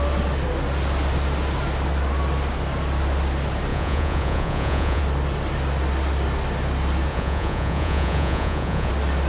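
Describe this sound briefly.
Passenger ferry under way: a steady low engine drone with the rush of water from its wake, and wind buffeting the microphone.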